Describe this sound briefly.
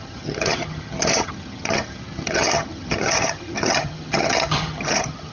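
Hand-cranked miniature brass Case baler model working through its strokes.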